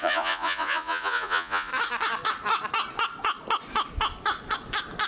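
Men laughing hard and uncontrollably, in rapid high-pitched bursts of about five a second.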